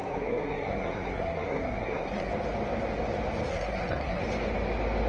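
Running noise of a Meitetsu 200 series electric commuter train heard from inside the passenger car: a steady rumble of wheels on rail and running gear, growing louder and deeper near the end.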